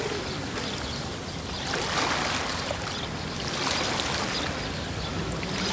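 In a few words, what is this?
waves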